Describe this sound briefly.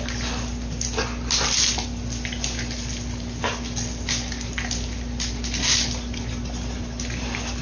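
Dog working a Kong Wobbler, a weighted hard-plastic treat-dispensing toy, across a hard floor: irregular clacks and knocks as the toy is nosed and tips, with kibble rattling inside it and the dog eating the kibble that drops out.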